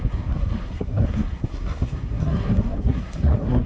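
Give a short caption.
Wind rumbling on the microphone with irregular crunching footsteps in snow as climbers walk a glacier slope.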